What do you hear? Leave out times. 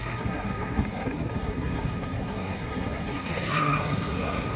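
Road traffic heard from a moving vehicle on a highway: a steady hum of engines and tyres with wind on the microphone.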